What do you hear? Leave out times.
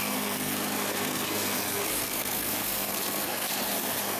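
Bolens walk-behind mulching mower's Briggs & Stratton engine running steadily while cutting grass.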